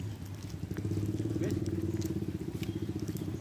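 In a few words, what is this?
engine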